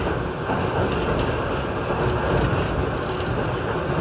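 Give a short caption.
R62A subway train running through a tunnel, heard from inside the lead car: a steady, loud wheel-and-rail rumble with scattered clicks over rail joints.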